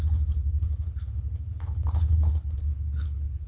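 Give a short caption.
Small Morkie puppy gnawing at a plastic Happy Meal toy.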